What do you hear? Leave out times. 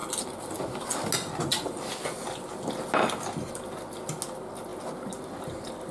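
Forks and spoons clinking and scraping against a baking tray and a serving bowl as food is dished up, in scattered sharp clinks at irregular intervals.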